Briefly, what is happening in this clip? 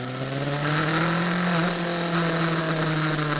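Kawasaki ZX-10R's inline-four engine heard on board, its revs climbing and falling as the bike accelerates out of corners and rolls off into them, with rushing wind noise on the microphone.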